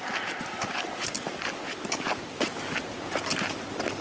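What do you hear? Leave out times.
Footsteps of several people walking along a forest trail: a string of short, irregular steps.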